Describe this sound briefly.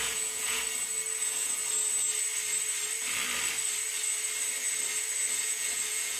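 Cordless drill spinning a wire brush against the rusty steel floor of a school bus: a steady high motor whine with scratchy grinding that swells each time the brush is pressed into the rust.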